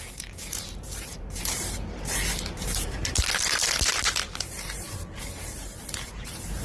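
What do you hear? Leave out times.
Aerosol spray paint cans hissing as paint is sprayed.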